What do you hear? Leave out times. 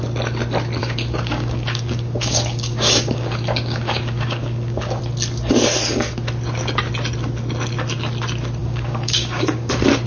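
Close-miked eating sounds.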